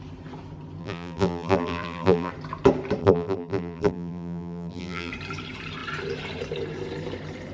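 Chufamix vegan milker's press being worked down into the nut pulp, a run of sharp clicks and knocks as extra milk is squeezed out. About four and a half seconds in this gives way to homemade nut milk pouring steadily into a glass jar.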